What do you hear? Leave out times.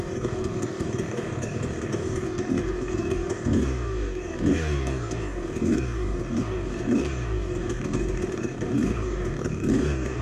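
Dirt bike engine heard from the rider's own bike while riding.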